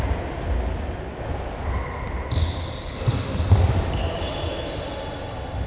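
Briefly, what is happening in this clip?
Irregular dull thuds on a wooden sports-hall floor: footsteps and handballs knocking on the boards.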